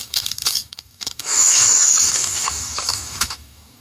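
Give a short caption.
Clear plastic packaging bag crinkling and being torn open to free a set of plastic guitar picks.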